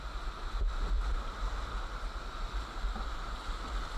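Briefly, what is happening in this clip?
Rushing whitewater of a fast mountain river, heard from a kayak running the rapids, with a deep, uneven rumble of wind and buffeting on the action camera's microphone.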